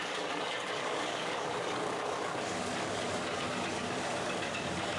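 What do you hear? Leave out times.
Motorised grass chopper (chaff cutter) running steadily while grass stalks are fed into it and cut into feed. A steady machine hum sits under a dense, rapid rattle of chopping.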